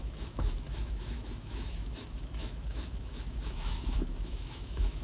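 Pencil drawing on paper: faint, short scratching strokes of the lead, with a brief louder scratch about four seconds in.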